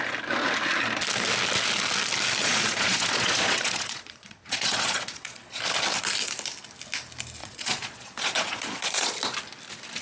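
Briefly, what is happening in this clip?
Water running and splashing in a stainless steel sink as vegetables are rinsed in a bowl.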